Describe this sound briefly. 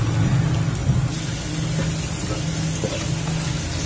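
Cashew nuts frying gently in ghee in a frying pan on a low flame: a faint, steady sizzle over a low steady hum.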